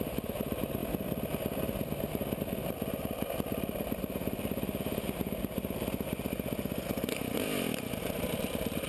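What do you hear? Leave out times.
Dirt bike engine running at low speed under the rider, a dense steady rumble.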